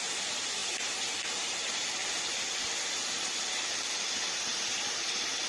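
A steady, even hiss, with two short light clicks close together a little under a second in.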